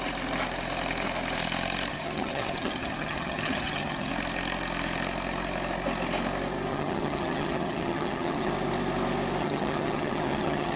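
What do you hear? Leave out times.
Caterpillar D4 crawler dozer's four-cylinder diesel engine running steadily while the dozer pushes snow.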